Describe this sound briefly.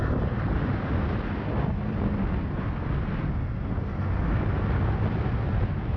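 Yamaha R15 V3's 155 cc single-cylinder engine pulling away and accelerating hard.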